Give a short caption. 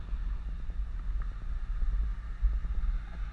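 Wind rushing over the microphone of a moving e-bike, with tyre and road noise.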